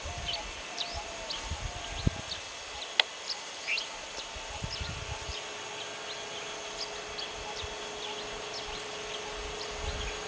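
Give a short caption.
Dry-forest ambience: scattered short bird chirps over a faint steady hum.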